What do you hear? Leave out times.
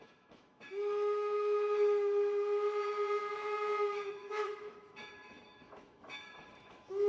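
Steam whistle of the replica 4-4-0 steam locomotive York blowing three long, steady blasts, with the locomotive's bell ringing at an even beat through and between them. After the last blast.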